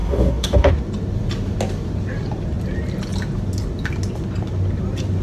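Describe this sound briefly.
Seafood-boil butter sauce poured between a plastic tub and a glass bowl, dripping and splashing.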